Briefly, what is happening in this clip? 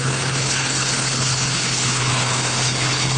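International Harvester farm tractor's diesel engine running flat out under the heavy load of a tractor-pull sled, a loud, steady drone.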